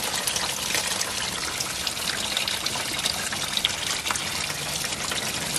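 Engine coolant spraying and pouring steadily out of the opened radiator drain plug of a 1989 Dodge D100, splashing onto plastic sheeting below: a steady hiss with fine crackling throughout.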